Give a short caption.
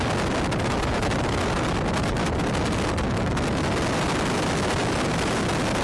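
Steady wind rushing over a phone's microphone at an open car window, with the car's road noise beneath.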